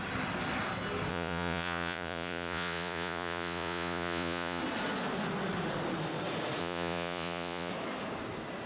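Boeing 747-400's four turbofan engines on final approach as the jet passes low overhead: a loud, steady rush with a high whine, and tones that slide down in pitch as it goes over.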